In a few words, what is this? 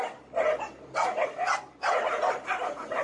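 dog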